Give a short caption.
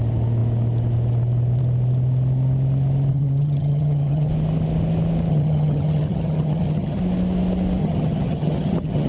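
Car engine under load: its note climbs slowly, holds.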